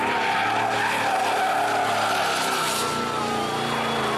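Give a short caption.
2002 Chevy Silverado 2500HD's 6.0 L V8 through Flowmaster mufflers, revved hard and rising and falling in pitch as the truck drifts, with tyres squealing and skidding under wheelspin.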